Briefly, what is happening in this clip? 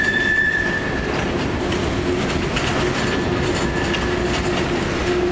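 Empty coal hopper cars of a freight train rolling past on a curve: a steady rumble and clatter of wheels on rail.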